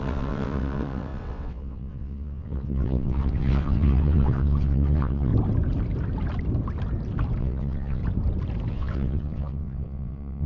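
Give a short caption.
Wind noise on the microphone and water lapping and splashing against a fishing kayak's hull, with frequent short splashes as the kayak moves over choppy water.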